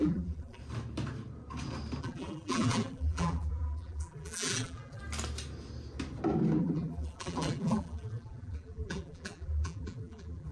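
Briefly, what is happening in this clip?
Irregular clicks, taps and knocks of small household items being picked up, moved and set down while a bathroom cabinet area is cleared and organised.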